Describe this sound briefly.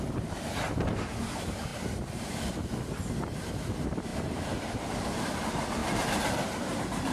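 Freight train of covered hopper cars passing close by at speed: continuous wheel-on-rail noise with repeated rail-joint clicks as the cars roll past.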